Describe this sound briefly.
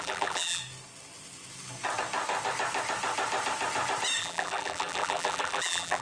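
Battery-operated tin toy monkey bandsman (Alps Busy Monkey Bandsman) running: a low motor hum.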